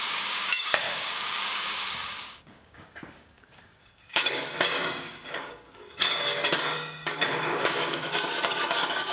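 Steady hiss of a CNC plasma torch cutting steel plate, which cuts off abruptly about two and a half seconds in. After a short lull, cut steel pieces clank and scrape on a steel welding table, then a chipping hammer taps at the slag left on the cut parts near the end.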